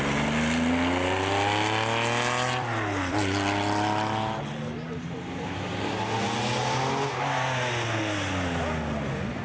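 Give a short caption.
Air-cooled flat-six of a Porsche 911 RS 3.0 rally car, revved hard up through the gears and lifted off again and again as it is driven flat out past the roadside.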